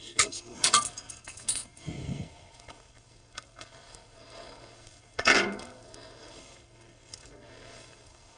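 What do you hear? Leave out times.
Tableware clinking: a metal serving spoon knocking in a large steel pan, and china plates and coffee cups set down and touching. The sounds are scattered short clinks and knocks.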